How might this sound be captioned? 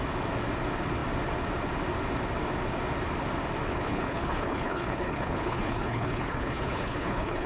Sound effects > Objects / House appliances
Air purifier humming noise
Recording of an air purifier on the highest setting.
drone, electrical